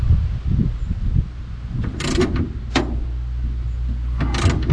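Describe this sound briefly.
Click-type torque wrench on a 15/16 bolt being pulled up toward its 70 foot-pound setting: a string of sharp metallic clicks from the wrench's ratchet head, several single or paired.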